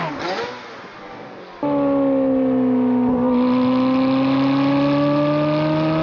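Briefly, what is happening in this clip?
Ferrari F430's V8 running through an FI aftermarket exhaust. First the car drives past.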